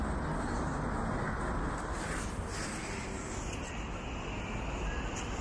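Steady city street ambience, mostly the rumble of road traffic, slightly quieter after about two seconds.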